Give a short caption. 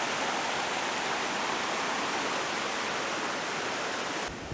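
Shallow mountain stream flowing over rocks.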